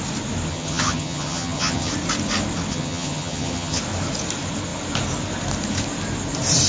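Scissors snipping through folded paper: a few faint, scattered snips, then one louder, longer rustle of paper about six and a half seconds in.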